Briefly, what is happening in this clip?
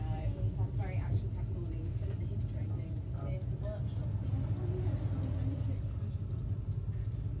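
Steady low rumble of a diesel-hauled passenger train running at speed, heard from inside a coach, with indistinct passenger voices over it.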